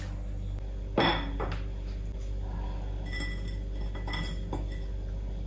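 Kitchen utensils and dishes clinking: one sharp clink about a second in, then a few lighter taps and clinks.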